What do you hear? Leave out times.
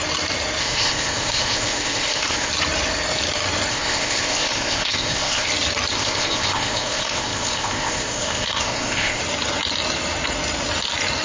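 Lego Technic Great Ball Contraption running: small electric motors and plastic gears whir steadily while small plastic balls roll and clatter through the modules, with frequent sharp, irregular clicks as the balls drop and knock together.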